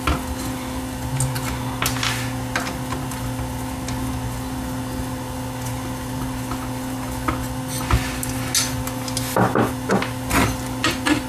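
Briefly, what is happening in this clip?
Scattered small clicks and taps of metal and plastic parts being handled as a cassette deck mechanism is taken apart by hand and its screws are removed.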